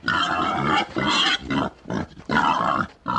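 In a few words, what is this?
boar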